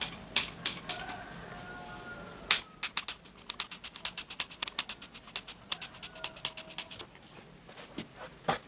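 Steel scissors snipping repeatedly through foam sponge as it is trimmed into a rounded banana shape: a run of small sharp clicks, several a second, with one louder snap about two and a half seconds in.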